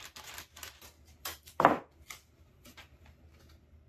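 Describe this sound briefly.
Workshop sounds from working a pine project.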